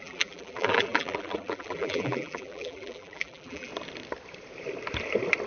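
Water noise picked up by a camera underwater: swells of rushing, bubbling water about half a second in and again near the end, with many sharp clicks and crackles scattered throughout.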